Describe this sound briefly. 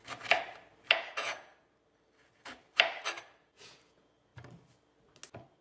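Kitchen knife cutting and peeling a lemon on a plastic cutting board: about seven separate cuts and knocks of the blade on the board, with quiet gaps between them.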